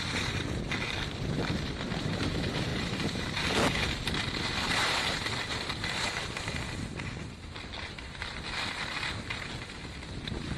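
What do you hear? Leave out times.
Wind buffeting a handheld phone's microphone, mixed with the hiss and scrape of skis on packed snow during a downhill run.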